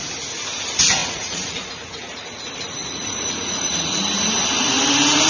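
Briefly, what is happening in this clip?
Oil pouring through a two-nozzle weighing pail filler into plastic pails: a rushing hiss that grows louder, with a tone that slowly rises in pitch as the pails fill.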